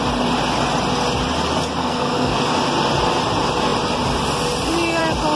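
Busy street traffic: a steady wash of vehicle and engine noise, with faint voices near the end.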